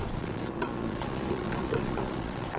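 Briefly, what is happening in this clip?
Wire whisk stirring chocolate cake batter in a glass baking dish: a steady wet swishing.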